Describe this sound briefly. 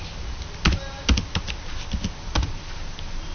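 Computer keyboard typing.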